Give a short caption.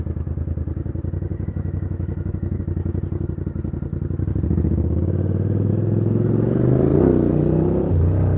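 Motorcycle engine heard from the rider's seat while riding slowly through city traffic.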